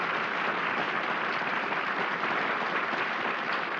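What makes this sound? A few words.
audience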